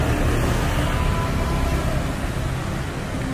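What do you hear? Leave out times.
Street traffic: motor scooters and cars passing close by on a busy road, a steady engine rumble.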